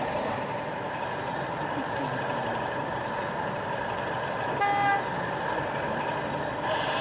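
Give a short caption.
DCC sound of an OO gauge model diesel locomotive: a recorded diesel engine running steadily from the model's small speaker.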